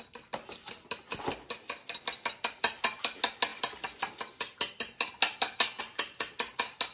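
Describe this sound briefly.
A fork beating egg and milk together on a ceramic plate.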